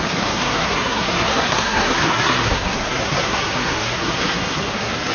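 Steady rush of river water spilling over low limestone cascades. A brief low thump about halfway through.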